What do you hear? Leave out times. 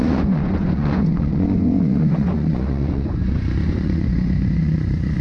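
Dirt bike engine running under load on a rough trail, heard from a helmet-mounted camera, its pitch rising and falling as the throttle is worked, with a few short knocks from the bike over the rocky ground.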